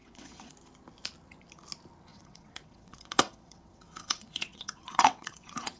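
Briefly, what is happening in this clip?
Close-miked chewing and crunching of very crispy rice-coated fried chicken, gnawed off a gristly, cartilage-filled piece on the bone.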